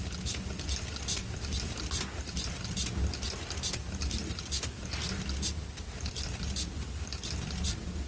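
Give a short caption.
Lego Technic pneumatic air engine running on compressed air.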